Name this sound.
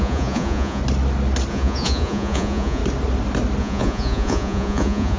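tapping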